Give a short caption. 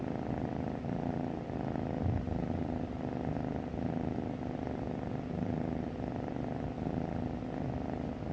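A sleeping kitten purring, faint and steady throughout.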